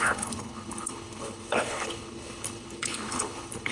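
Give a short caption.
A spoon stirring chunky soup in a large metal pot.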